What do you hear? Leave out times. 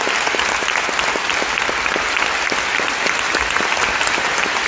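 Audience applauding, a dense, steady clapping that keeps up without a break.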